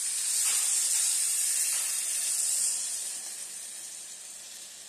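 Tamarind water poured into a hot pan of shallots frying in sesame oil: a loud sizzling hiss as the liquid hits the oil, dying down over the last couple of seconds as the pan settles.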